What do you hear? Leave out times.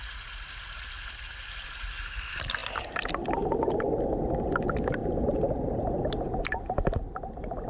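Water rushing over a small creek cascade, heard through a waterproof camera case.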